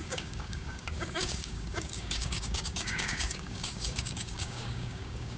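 Two goat kids suckling from their mother: soft wet sucking and smacking clicks, with a quick rapid run of them about two seconds in.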